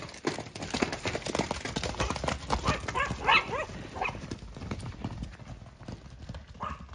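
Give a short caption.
Horses galloping on soft, muddy grass, with a rapid, uneven run of hoofbeats.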